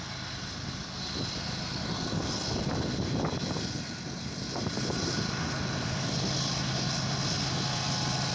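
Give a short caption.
Freight train's tank cars rolling past, with steel wheels clicking over the rails.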